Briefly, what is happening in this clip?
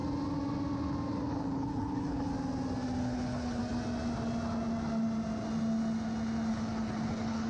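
Electric motors of a camera-carrying quadcopter drone whining steadily, heard from the onboard camera with wind noise.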